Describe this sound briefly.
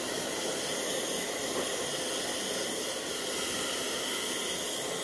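Handheld hair dryer running steadily while blow-drying hair.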